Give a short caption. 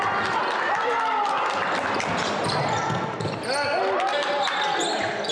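Basketball game in a sports hall: the ball bouncing on the wooden court and voices calling out, echoing in the large room.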